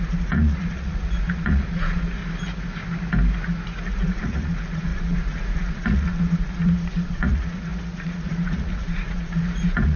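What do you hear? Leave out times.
Irregular knocks and taps on a stopped Super DN iceboat, about a dozen of them at uneven intervals, over a steady low hum.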